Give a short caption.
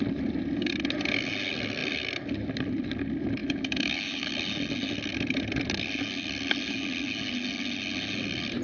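Mountain bike riding down a dirt forest trail, heard from a bike-mounted action camera: steady tyre rolling noise and rattle with a continuous high whirr over it, and occasional small knocks from roots and rocks.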